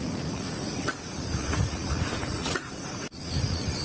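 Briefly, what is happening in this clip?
A folding camp chair being handled and set down.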